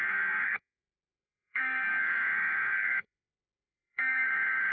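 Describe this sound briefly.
Emergency Alert System tones.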